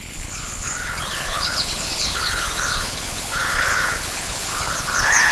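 Birds calling: a lower call repeats about four times, roughly every second and a half, while small birds chirp quickly and high above it.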